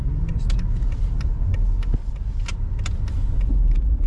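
Road noise inside a moving car's cabin: a steady low rumble of engine and tyres, with small sharp rattling clicks scattered throughout.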